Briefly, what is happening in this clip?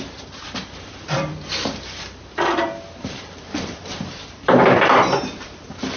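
Irregular metal clunks and rattles from an engine hoist's chain and a diesel engine being worked loose from its mounts and bell housing.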